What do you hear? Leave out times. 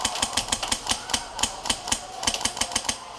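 Airsoft rifle firing on full auto.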